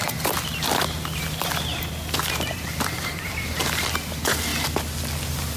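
Footsteps and rustling on dry leaves and garden soil, a few irregular crisp crunches and clicks, over a steady low hum.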